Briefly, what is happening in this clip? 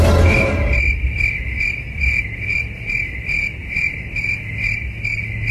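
Crickets chirping.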